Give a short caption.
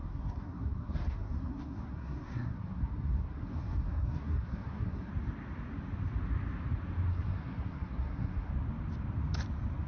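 Low, uneven outdoor rumble with a few faint sharp clicks.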